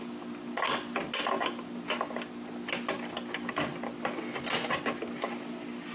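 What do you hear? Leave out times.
Irregular clicks, taps and scrapes of a PCIe expansion card and its metal bracket being worked into a motherboard slot and the case's rear bracket opening, as a card that is out of alignment, its bracket bent, is pushed into place. A steady low hum runs underneath.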